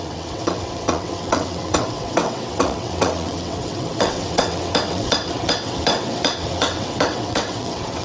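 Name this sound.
hammer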